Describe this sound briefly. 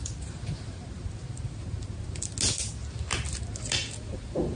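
Small scissors snipping through the tip of a plastic piping bag.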